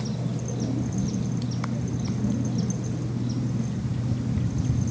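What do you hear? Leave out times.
Night-time insect chorus.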